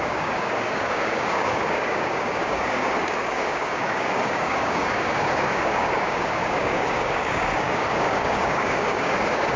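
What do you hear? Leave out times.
Sea waves breaking and washing over coastal rocks: a steady, loud hiss of surf without a break.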